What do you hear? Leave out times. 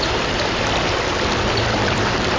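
Steady running-water ambience, like a trickling stream, with scattered small drips and a faint low drone underneath.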